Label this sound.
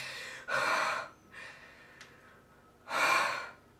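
breathing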